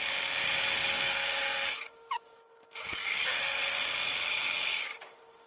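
Metal lathe cutting a steel bushing: two spells of steady hissing scrape against the spinning workpiece, the first about two seconds long and the second, under a hand-held file, about two seconds, with a quiet gap between. This is the edge being given a shallow lead-in chamfer and dressed. A faint steady hum from the lathe runs underneath.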